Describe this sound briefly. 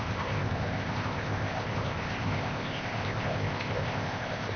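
A steady, even rushing noise that holds at one level throughout, with a faint low hum beneath it.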